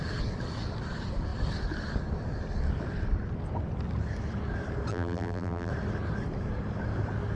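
Wind buffeting the microphone over a steady wash of water around a kayak on open water.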